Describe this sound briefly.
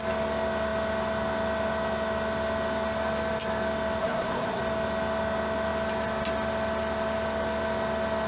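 Nova Galaxi DVR wood lathe's motor humming steadily at a constant pitch, with a few short, faint clicks scattered through.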